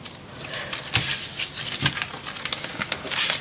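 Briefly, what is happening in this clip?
Plastic bag crinkling and rustling as it is handled and cut with scissors.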